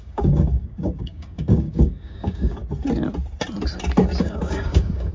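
Handling noise of plastic sink drain trap parts being fitted back together: irregular knocks, clicks and rubbing, starting about half a second in.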